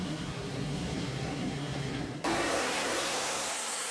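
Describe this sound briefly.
Turbocharged Chevrolet LS V8 race engines running on a test stand, several in turn, each revving up and settling back, with abrupt changes from one engine to the next.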